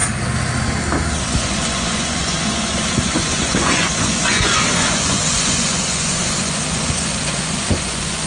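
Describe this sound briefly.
Ground beef sizzling as it browns in a frying pan, a steady hiss broken by a few sharp clinks.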